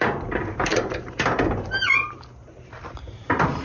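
Steel shipping-container door being unlatched and swung open: metal clanks from the locking bar and door, the first the loudest, and a short high squeak about two seconds in.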